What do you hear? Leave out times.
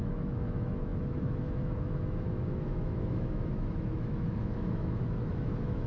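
Turbocharged 2.0-litre four-cylinder car engine at full throttle, accelerating at high speed with its pitch rising.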